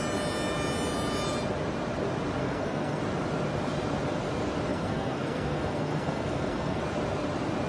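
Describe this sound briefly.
CNC door stile shaping and drilling machine running over steady workshop machinery noise.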